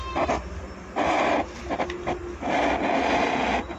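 Fabric tripod bag rustling and rubbing as a tripod is pulled out of it, in two spells of scraping with a few light clicks between.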